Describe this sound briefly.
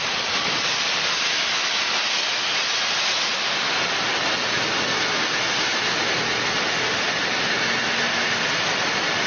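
Steady hiss of a plasma welding arc running along the seam of a stainless steel tank.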